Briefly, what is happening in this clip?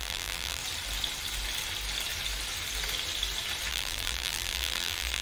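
Chopped tomato, bottle gourd and drumstick pieces frying in hot oil in a nonstick pan, making a steady sizzle.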